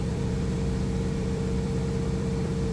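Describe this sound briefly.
Semi truck's diesel engine idling steadily, a constant low hum with no change in speed.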